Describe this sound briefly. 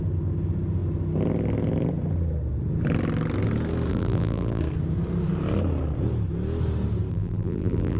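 2006 Ducati Monster 620's air-cooled L-twin engine running at low speed while lane splitting between slow cars.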